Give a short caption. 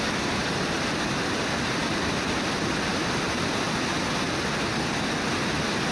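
Steady rush of a low river waterfall and whitewater rapids. It is an even, unchanging roar of falling and churning water.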